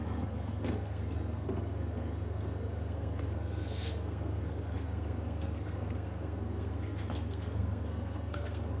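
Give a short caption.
Fingers scraping and mixing rice and curry on a metal plate, with eating and chewing sounds, over a steady low hum.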